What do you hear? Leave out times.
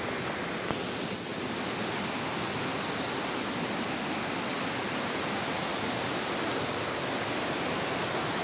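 Rushing water, a steady even rush with no break.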